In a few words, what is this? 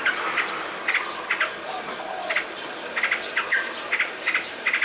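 bulbul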